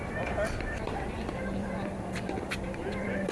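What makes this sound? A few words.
tennis ball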